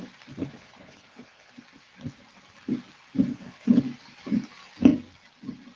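Julienned chayote sautéing in a wide pan with a steady sizzle. A silicone spatula stirs and turns the strips, giving irregular soft thumps and scrapes that come thickest about half-way through.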